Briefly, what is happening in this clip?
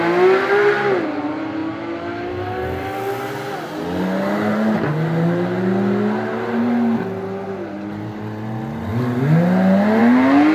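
A string of Porsche 991 GT3s accelerating hard one after another, each naturally aspirated flat-six revving up through the gears with quick upshifts. The pitch climbs, drops at each shift and climbs again.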